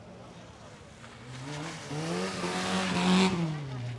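Rally car engine approaching hard, its note rising in pitch and loudness, then dropping as it goes past, with a rush of noise at the loudest point about three and a half seconds in.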